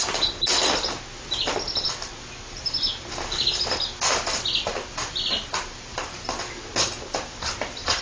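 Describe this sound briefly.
Three-day-old Speckled Sussex and Rhode Island Red chicks peeping: short, high cheeps scattered irregularly throughout. Brief scratchy taps and rustles come in between, a few of them louder than the peeps, as the chicks move and peck on the newspaper under them.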